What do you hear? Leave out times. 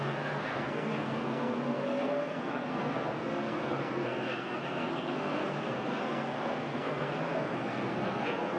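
BriSCA F1 stock cars' V8 race engines running around the track, a steady loud din with a voice talking over it.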